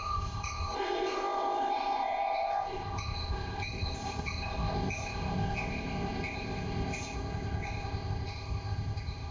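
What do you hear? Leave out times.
Level crossing bell ringing in a steady beat while an EMD SD40 diesel-electric locomotive approaches, its engine rumble growing louder.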